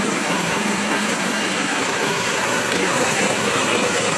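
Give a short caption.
A small engine-driven pump running steadily at the trench, over the idling diesel engine of an FB200.2 backhoe loader, with a few light knocks of tools.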